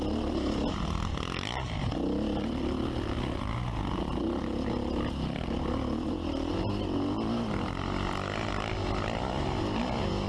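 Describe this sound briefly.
Off-road dirt bike engine under hard riding.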